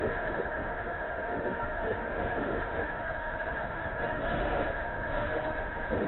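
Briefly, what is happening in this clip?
Wind and road noise from riding a bicycle, picked up by a bike-mounted camera, with a steady whine of several tones underneath.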